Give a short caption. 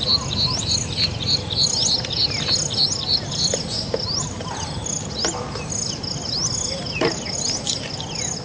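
Insects chirping.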